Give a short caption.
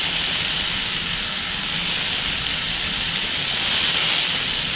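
Steady hiss of wind and engine noise from a flexwing microlight trike in flight.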